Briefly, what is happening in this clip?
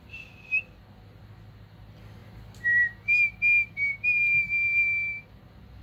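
A person whistling short chirps and longer held notes, some sliding upward, in a few phrases with pauses between.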